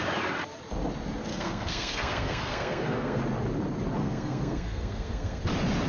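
Close lightning strikes: loud cracks of thunder with rumbling between them. A sharp crack about one and a half seconds in trails off into rumbling, and another crack comes about five and a half seconds in.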